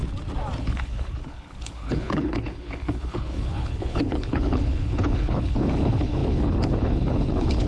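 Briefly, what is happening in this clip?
Wind buffeting an action camera's microphone as a cyclocross bike rides over a grass course.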